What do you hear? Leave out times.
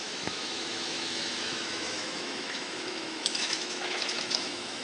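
Concrete demolition rubble tipped from a hydraulic excavator's bucket into a dump truck's bed.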